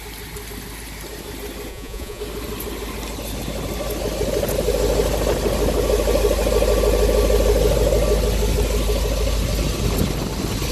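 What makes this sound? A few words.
truck exhaust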